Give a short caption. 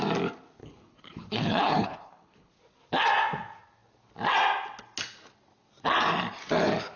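Siberian husky puppy giving a string of about seven loud bark-and-grumble vocalizations.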